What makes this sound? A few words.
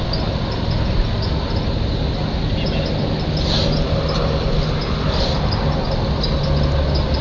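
ambient noise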